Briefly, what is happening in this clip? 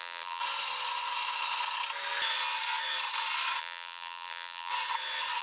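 Bowl gouge cutting into a spalted beech bowl blank spinning fast on a wood lathe.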